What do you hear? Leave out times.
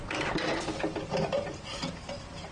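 Metal clinks and knocks of a loaded rotisserie spit being handled and set into its brackets on a gas grill.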